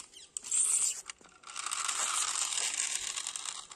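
A few sharp clicks as a plastic toy cement mixer truck is handled and put down. These are followed by about two seconds of rapid ratcheting whir as it is pushed and rolls across rough concrete, fading near the end.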